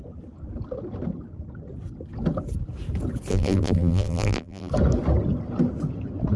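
A freshly landed snapper flapping and slapping against the boat deck. A run of loud, sharp wet slaps comes about two and a half to four and a half seconds in, with a few more after that.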